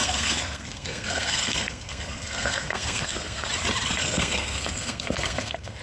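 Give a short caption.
Traxxas TRX-4 RC rock crawler driving over loose rocks: short spurts of electric motor and gear whine, with tyres and body scraping and clattering on stone.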